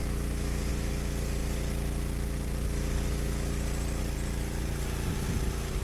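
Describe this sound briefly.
Pressure washer running steadily while water sprays from the wand.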